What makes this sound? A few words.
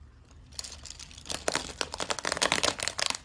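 crayons crushing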